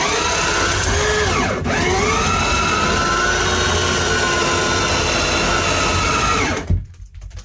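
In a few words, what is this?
drill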